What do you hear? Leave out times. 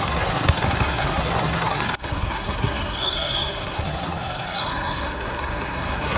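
Tractor engine running steadily, slowly fading.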